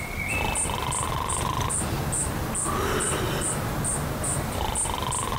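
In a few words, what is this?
insect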